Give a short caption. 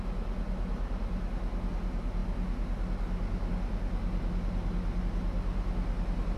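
Steady low drone of a large engine running at an even, unchanging speed.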